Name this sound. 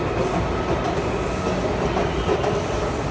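subway train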